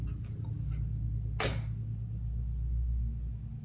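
Steady low hum with faint brief rustles, and one short sharp whoosh about one and a half seconds in.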